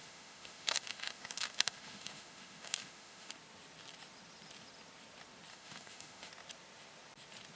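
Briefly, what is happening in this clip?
Small, sharp clicks and taps of hand-painting a miniature at a desk, a brush and paint pots being handled.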